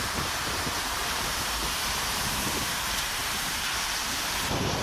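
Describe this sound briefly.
Hurricane-force wind and driving rain, with the gusts buffeting the phone's microphone into a loud, steady rumble. The noise changes character abruptly a few times but never lets up.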